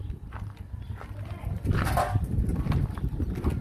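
Dogs snuffling and moving about close by on gravel, a low rough sound that grows louder about two seconds in, with a brief breathy hiss just after.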